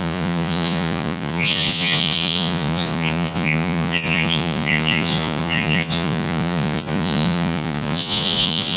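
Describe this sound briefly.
Birds singing.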